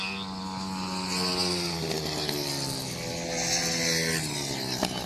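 Long-track racing motorcycles' single-cylinder engines running flat out as they pass down the straight. The engine note climbs, then glides down as they go by and into the bend about two seconds in. There is a sharp click near the end.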